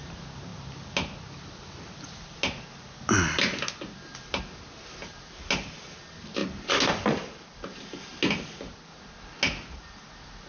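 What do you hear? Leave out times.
Irregular clicks and knocks of a clip popper tool and hands working plastic retaining clips loose around a pickup truck's tail light.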